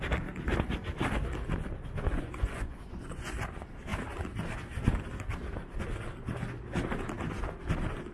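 Footsteps walking at a steady pace on a hard surface, about two steps a second, over continuous city background noise, with a faint steady hum near the end.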